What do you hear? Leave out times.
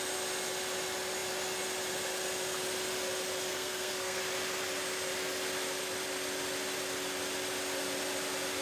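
Router spindle on a mostly 3D-printed CNC machine running steadily as its bit cuts a profile groove in MDF, with a vacuum nozzle drawing air beside the cut: a constant whine over a rushing hiss.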